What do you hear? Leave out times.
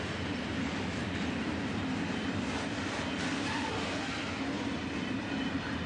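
Freight train of tank wagons, hauled by a Hellenic Railways class 120 electric locomotive, rolling past close by: a steady loud rumble of wheels on rail with scattered wheel clicks.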